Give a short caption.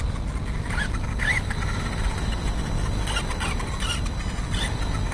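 Brushless electric motor of a 1/8-scale VRX-1 RC truggy giving many short rising whines as it accelerates in spurts, over a steady low rumble.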